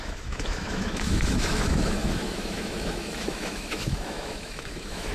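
Giant Trance mountain bike rolling down a steep dirt trail: a steady rumble of tyres over dirt and leaves, with scattered knocks and rattles from the bike. It is louder between about one and two seconds in.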